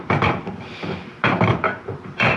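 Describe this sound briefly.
Irregular metal clanks, knocks and scrapes as a rear axle shaft with its hub and disc brake rotor is slid into a Toyota mini-truck axle housing and worked to line up with the housing-end flange. Some of the knocks ring briefly.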